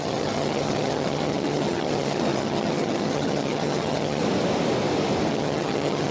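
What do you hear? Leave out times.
Steady rushing of a fast river over rocks, a continuous whitewater noise.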